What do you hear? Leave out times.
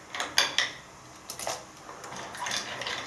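Grape snail shells clicking and clattering against each other and the plate as they are picked up by the handful and dropped into a pot of water: scattered light knocks.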